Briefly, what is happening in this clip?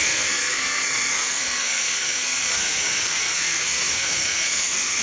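Loud, steady television static: an even hiss like an untuned TV.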